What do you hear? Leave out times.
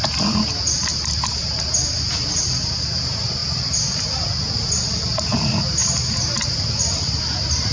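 Insects in a steady high-pitched drone.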